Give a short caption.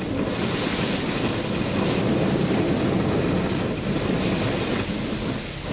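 Heavy rain and storm wind on a car driving through a downpour, heard from inside the cabin as a dense, low rushing noise that swells and dips.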